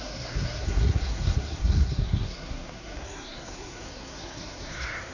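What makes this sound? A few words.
bird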